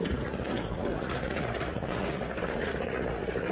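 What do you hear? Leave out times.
Pedestrian street ambience: footsteps on cobblestones and indistinct voices of passers-by.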